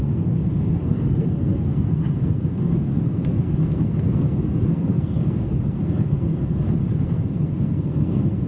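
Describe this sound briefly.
Steady low rumble inside the cabin of a Boeing 777 on landing approach, from the engines and the air rushing over the extended wing flaps, even in level with no sudden changes.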